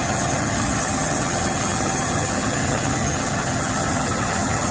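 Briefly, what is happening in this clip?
Diesel engine of a Caterpillar E120B crawler excavator running steadily as the machine digs soil and swings its boom to load a dump truck.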